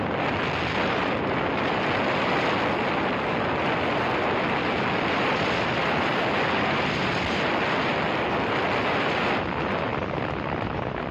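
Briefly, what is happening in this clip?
Steady rush of wind buffeting the microphone of a camera on a motorcycle riding at speed, with road noise mixed in and no clear engine note.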